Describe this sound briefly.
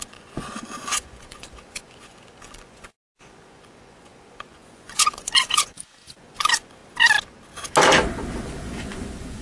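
Snap-off utility knife cutting a balsa strip on a cutting mat.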